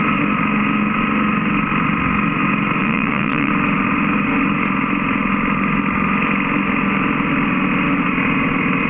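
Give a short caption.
BMW GS boxer-twin motorcycle engine running at an even cruise, heard from a camera mounted on the bike, with steady wind and road noise.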